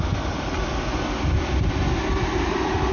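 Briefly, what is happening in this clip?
Electric air blower of an inflatable decoration running steadily, keeping it inflated.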